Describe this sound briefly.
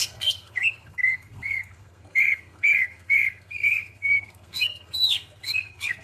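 Male greater green leafbird (cucak ijo) singing loudly in phrases of rapid repeated notes, fast trills and falling notes, with short pauses between phrases.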